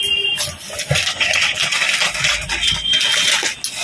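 Hands handling and rubbing heavy denim jeans close to the microphone: irregular scratchy rustling of the fabric with scattered light clicks.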